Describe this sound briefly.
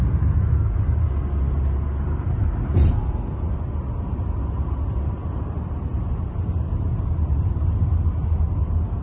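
Steady low road and engine rumble inside a car cabin cruising at highway speed.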